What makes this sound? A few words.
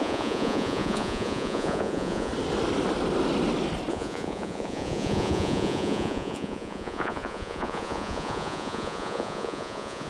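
ocean waves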